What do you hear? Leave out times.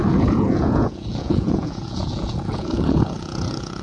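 Racing bullock carts and the motorcycles running beside them pass close by, heard as loud, uneven bursts of rushing noise.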